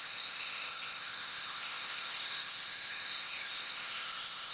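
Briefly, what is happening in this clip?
Electric sawing machine running steadily as it saws through timber: a constant high hiss that never breaks.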